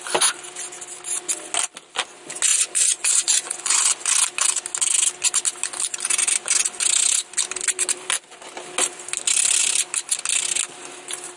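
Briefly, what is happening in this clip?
Hand sanding tool rubbed back and forth against a plastic model-kit part, smoothing down trimmed flashing.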